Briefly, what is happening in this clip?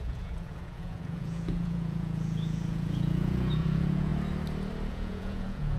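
Busy city-street ambience: motor vehicle engines running and passing.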